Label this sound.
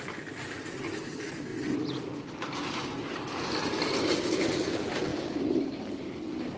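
shopping cart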